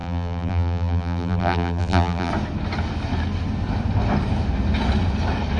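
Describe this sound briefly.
Hyundai crawler excavator's diesel engine running steadily, with several bursts of clattering and crashing as its bucket works and drops broken concrete blocks and rubble.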